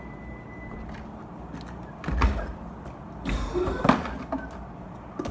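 Objects being handled and set down: a few knocks and bumps, with a short hiss about three seconds in.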